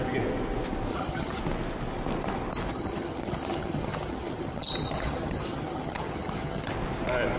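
Sneakers squeaking and footfalls on a hardwood gym floor as a player sprints and side-shuffles. Two sharp, high squeaks stand out, about two and a half and four and a half seconds in, over fainter scattered steps.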